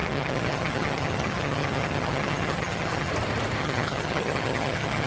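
Old farm tractor engines running steadily as the tractors drive slowly past close by, a continuous rumble with rapid firing pulses.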